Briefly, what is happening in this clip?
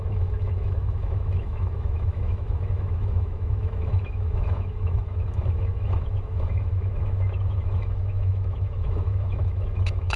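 Off-road vehicle driving up a gravel forest track, heard from inside the cabin: a steady low rumble of engine and tyres on loose stones.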